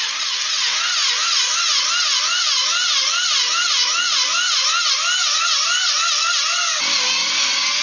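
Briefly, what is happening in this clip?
Handheld electric planer running and shaving a wooden stair handrail, its motor whine dipping in pitch again and again as each pass bites into the wood.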